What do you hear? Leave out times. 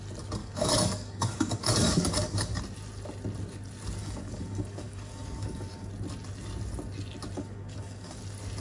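A styrofoam shipping box being handled and opened and a plastic-wrapped pack of raw salmon roe lifted out: scattered sharp knocks and scrapes of the foam and crinkling of plastic, under a faint steady low hum.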